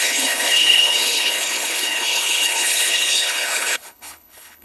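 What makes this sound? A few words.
band saw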